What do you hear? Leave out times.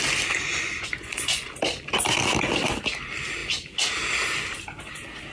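A person biting into a crispy fried chicken sandwich and chewing it.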